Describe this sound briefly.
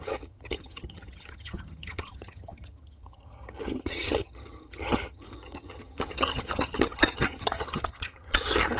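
Close-miked chewing and eating: dense crackly mouth sounds with a few louder crunches scattered through.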